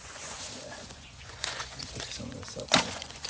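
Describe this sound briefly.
Grass, weeds and plastic litter rustling and crackling as litter is picked out of the undergrowth by hand.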